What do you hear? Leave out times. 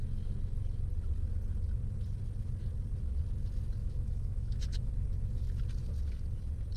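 Steady low rumble of a car engine idling, heard inside the cabin, with a few faint crunching clicks as crispy fried chicken is chewed.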